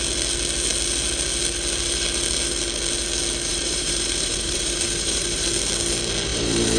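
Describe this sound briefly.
MIG welding arc from a Lucky Star MIG-285L welder, running steadily as a bead is laid on 5–6 mm thick steel plate.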